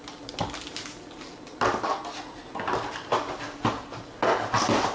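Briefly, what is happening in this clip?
Trading card packs being torn open and the cards handled: wrappers crinkling, cards sliding and slapping onto stacks, and cardboard being handled. It comes as a string of short rustles and clicks.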